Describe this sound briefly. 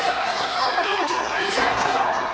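Live game sound of a basketball game in a gym: players' and crowd voices calling out over one another, and a basketball bouncing on the hardwood court in repeated knocks, all echoing in the large hall.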